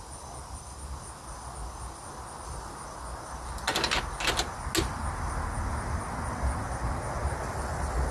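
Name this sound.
air rifle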